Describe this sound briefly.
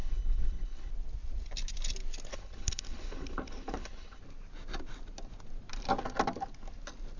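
Small vise grips clinking and rattling against a steel brake line retaining clip and its bracket as the clip is worked back and forth: irregular metallic clicks over a steady low hum.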